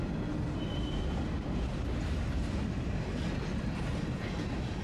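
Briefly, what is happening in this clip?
Train rolling past: a steady low rumble of railcars with faint wheel clicks over the rails, and a few brief high-pitched wheel squeals.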